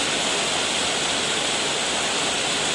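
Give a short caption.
Steady rain falling on foliage, an even hiss.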